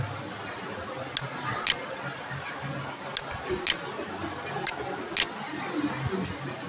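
Computer mouse button clicking: three pairs of sharp clicks, the two clicks in each pair about half a second apart.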